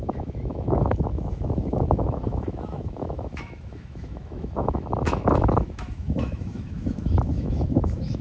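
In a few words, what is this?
wind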